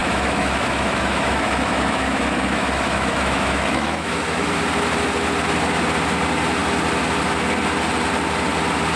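Modified Sonalika tractor's diesel engine running hard, with a second tractor's engine behind it. A deep rhythmic throb changes to a steadier, higher note about halfway through.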